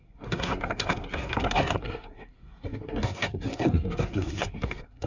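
Handling noise from work on the van's wiring: irregular clicks, knocks and rubbing as parts and cables are moved, in two spells of a second or two each.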